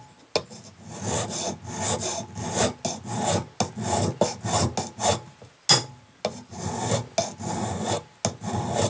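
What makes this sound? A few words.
hand file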